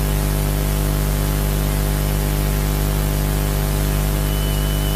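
Steady low electrical hum with a layer of hiss, the recording's background noise. A faint thin high tone comes in near the end.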